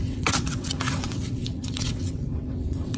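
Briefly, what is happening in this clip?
Trading cards and foil pack wrappers being handled: scattered crinkling and light ticks.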